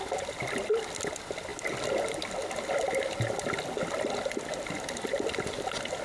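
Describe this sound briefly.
Underwater water noise picked up by a camera submerged over a reef: uneven sloshing and gurgling, muffled, with scattered short clicks throughout.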